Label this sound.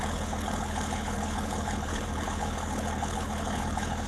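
diesel engine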